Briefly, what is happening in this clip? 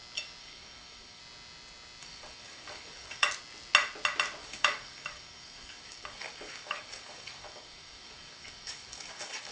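Carving knife and fork slicing a roasted ham on a ceramic platter, clinking and scraping against the plate in several short bursts of clicks.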